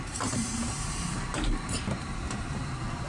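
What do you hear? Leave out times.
Scattered sharp plastic clicks and knocks, with a few brief scraping rubs, as the Chevrolet Spark's interior door handle housing is worked and pressed into the door trim panel so that its hooks catch.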